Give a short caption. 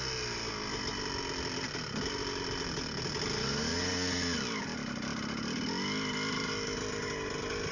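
Dirt bike engine heard from on the bike as it rides, revving up and dropping back again and again with the throttle.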